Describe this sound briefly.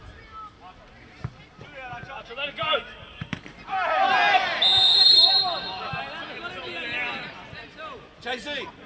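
Footballers shouting to one another across an open pitch.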